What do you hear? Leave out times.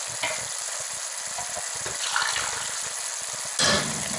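Hot water poured from a mug into a pot of rice sautéed in oil, the water sizzling and bubbling on the hot pan, with a few small clinks.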